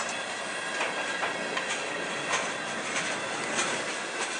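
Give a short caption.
Freight cars of a manifest train rolling past close by: a steady rumble of steel wheels on rail with repeated clicks as the wheels cross rail joints, and thin high squealing tones from the wheels.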